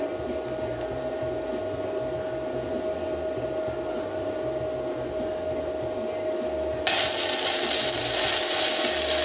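Hynade MTS155 FX flux-core welder, set to its lowest wire-speed and voltage settings, striking an arc for a short bead of about three seconds: a crackling, hissing arc starts suddenly about seven seconds in and cuts off abruptly, over a steady whine.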